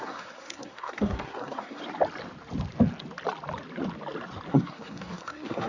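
Canoe paddling close by: irregular splashes and drips of water from the paddle blade, with a few sharper knocks and splashes standing out every second or so.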